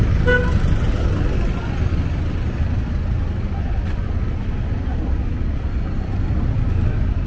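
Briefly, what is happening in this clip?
Street traffic.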